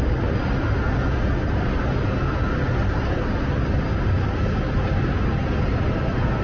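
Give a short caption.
Steady low rumble with a light hiss over it: outdoor urban ambience, even throughout with no distinct events.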